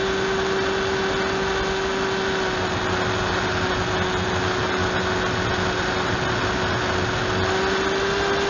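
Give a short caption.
Electric motor and pusher propeller of an AXN Floater-Jet RC plane droning steadily in cruise, heard from on board with a rush of air.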